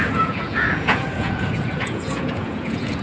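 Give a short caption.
Chickens clucking now and then, with small clicks and rustles as garlic cloves are peeled by hand.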